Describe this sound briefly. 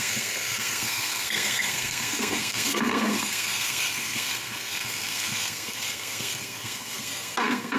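Diced vegetables sizzling steadily in a frying pan.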